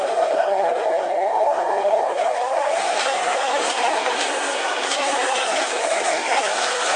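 Northern diesel multiple unit passing close alongside the platform: a loud, steady rumble of the engines and the wheels on the rails, with a few faint clicks of the wheels over rail joints in the middle.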